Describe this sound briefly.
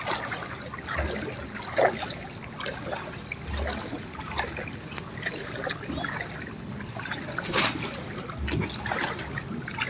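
Muddy floodwater sloshing and splashing in irregular bursts as someone moves through it, with a few low bumps.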